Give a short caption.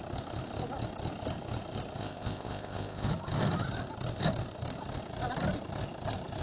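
Mahindra tractor's diesel engine idling steadily.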